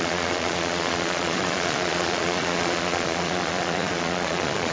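Heavy rain pouring down in a steady downpour.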